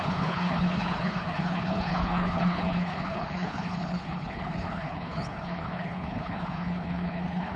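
Electric suburban train running along the track and moving away, a steady rumble with a low hum that slowly fades. A small bird chirps briefly about five and a half seconds in.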